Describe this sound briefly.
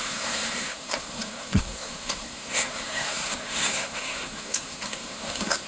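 Hand-tool work on leather laid over a cutting mat: a metal stylus scratching a line into the leather along a steel ruler, with scattered light clicks of the ruler and tools.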